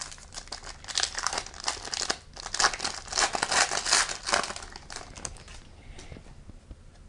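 Foil wrapper of a hockey card pack crinkling and tearing as it is ripped open by hand. The crinkling dies away about five seconds in, leaving faint handling of the cards.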